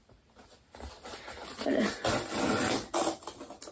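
Cardboard and foam packing being handled and rustled inside a box as it is unpacked by hand, in uneven bursts that start about a second in and get louder about two seconds in.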